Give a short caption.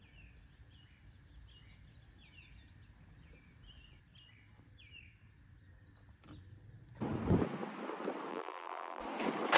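Small birds chirping repeatedly.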